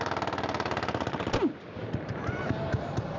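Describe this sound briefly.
Supercharged drag boat engine running at full throttle, loud and steady.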